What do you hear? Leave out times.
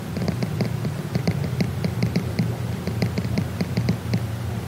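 Apple Pencil tip tapping and stroking on an iPad Pro's glass screen.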